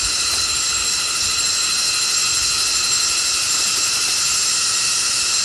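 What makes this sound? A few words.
insects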